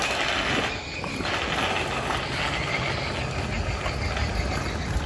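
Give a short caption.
Bicycles riding over a gritty road.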